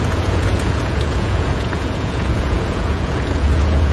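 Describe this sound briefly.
Rain falling on a car's roof and windscreen, heard from inside the cabin: a steady hiss with scattered sharp drop ticks over the low, steady rumble of the car on the road.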